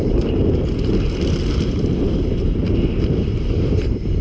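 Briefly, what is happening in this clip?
Downhill mountain bike riding fast down a dirt trail: a loud, steady low rumble of wind buffeting the microphone and knobbly tyres on dirt, with occasional knocks and rattles from the bike over bumps.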